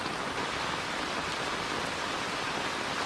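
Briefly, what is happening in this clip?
Heavy rain falling steadily on clay roof tiles and leaves, with runoff pouring from the eaves and muddy water running along a concrete drainage channel.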